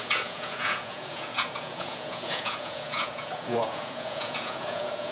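Jjajangmyeon noodles slurped from chopsticks in quick, repeated short bursts, over a steady sizzle from the noodles' hot stone plate.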